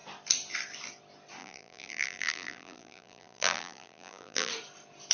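A raw egg's shell being cracked and pulled apart over a small stainless steel tumbler: a few short, separate crackles and knocks about a second apart. Right at the end, quick clinks of a spoon in the steel tumbler begin.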